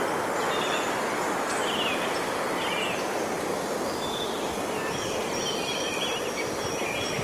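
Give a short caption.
Woodland ambience: a steady rushing background noise with many small birds chirping and calling in short, high-pitched notes scattered throughout.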